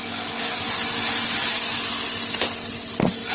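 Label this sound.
sizzling oil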